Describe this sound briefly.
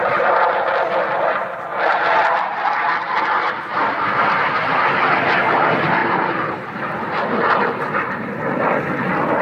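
Blue Angels F/A-18 Hornet jet flying past.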